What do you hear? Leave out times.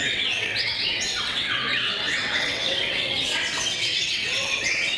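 White-rumped shamas (murai batu) singing in a dense, unbroken chorus of fast whistles, trills and chattering from many caged contest birds at once, with the caged shama in front singing among them.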